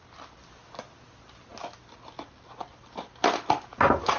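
Scissors cutting into a small cardboard blind box, a few faint snips spaced out. Near the end come louder crackling and rustling of the packaging and a sharp click.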